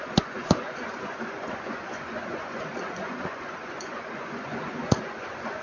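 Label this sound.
stylus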